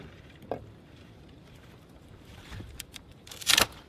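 A green sapling, scored around with a knife, cracking as it is bent and snapped off by hand: a few small cracks, then a loud sharp snap about four seconds in and a smaller crack just before the end.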